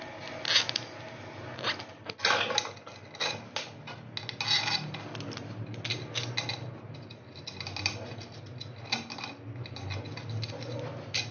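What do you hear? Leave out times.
Hard plastic flush-valve parts clicking, scraping and knocking against a ceramic toilet cistern as they are fitted into its outlet hole, in irregular handling taps.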